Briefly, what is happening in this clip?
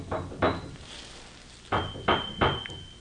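Keys of an upright piano pressed one after another.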